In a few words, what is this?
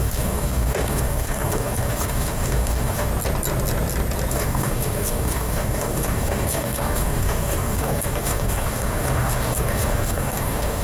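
compressed air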